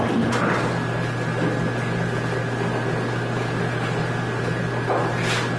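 Tweezers pushing plant stems into dry granular aquarium soil: short gritty scrapes near the start and again about five seconds in, over a steady low hum.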